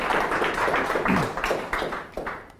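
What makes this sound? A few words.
applause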